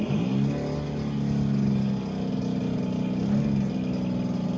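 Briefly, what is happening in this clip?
26cc Zenoah two-stroke petrol engine on a large radio-control model aircraft, on its first run.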